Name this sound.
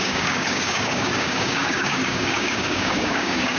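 freight train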